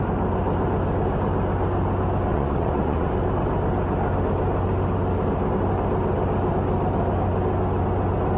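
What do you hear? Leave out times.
The 180 hp piston engine and pusher propeller of a Velocity S-FG canard aircraft, heard inside the cabin, idling with a steady, unchanging low drone.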